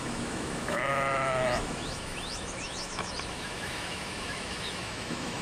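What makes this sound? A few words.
sheep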